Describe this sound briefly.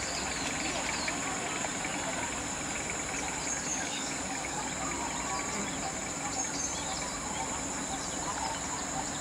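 Steady high-pitched drone of insects.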